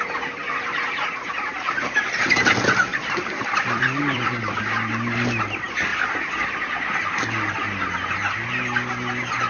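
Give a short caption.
A large flock of day-28 broiler chickens calling continuously, a dense chatter of many overlapping cheeps and clucks.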